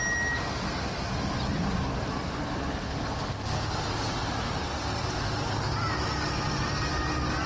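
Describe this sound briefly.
Steady rumble of distant city street traffic heard from high above.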